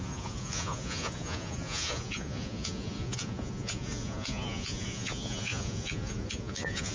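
Close-up chewing of food, a run of sharp crunching clicks about two to three a second.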